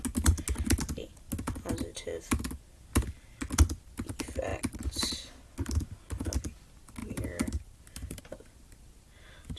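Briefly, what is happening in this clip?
Typing on a computer keyboard: irregular runs of quick keystrokes with short pauses between words.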